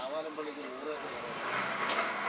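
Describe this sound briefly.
Boat engine running under people talking.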